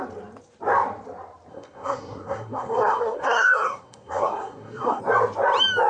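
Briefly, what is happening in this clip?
Young kittens mewing: a few high, thin calls that rise and fall in pitch, against dogs barking over and over.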